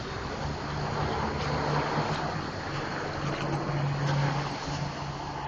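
Honda GL1800 Gold Wing's flat-six engine running on the stand: a steady exhaust hum that grows a little louder through the middle and eases off near the end.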